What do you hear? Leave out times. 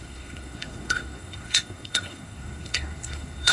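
Metal spoon stirring noodle soup in a ceramic clay pot, clinking against the pot: a handful of sharp clinks.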